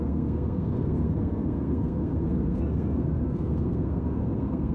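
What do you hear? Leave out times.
Steady cabin noise inside an Airbus A320-214 in flight, heard from a window seat over the wing: the drone of its CFM56-5B turbofan engines and the rush of air past the fuselage, with a faint steady hum running through it.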